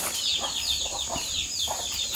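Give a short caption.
Birds chirping: many short, falling chirps in quick succession, with a few sharp clicks among them.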